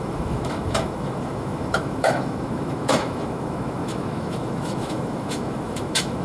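A few sharp, irregular clicks from a laptop being worked by hand, the two loudest about two and three seconds in, over a quiet background.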